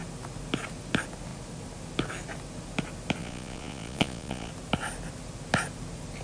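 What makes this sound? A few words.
stylus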